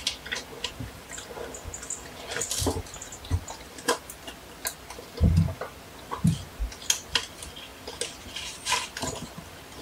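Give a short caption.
Near-quiet room with faint, irregular clicks and light taps of kittens moving and playing about the floor, a few slightly louder knocks among them.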